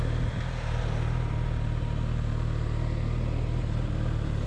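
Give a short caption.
Suzuki GSX-S1000's inline-four engine running steadily under way.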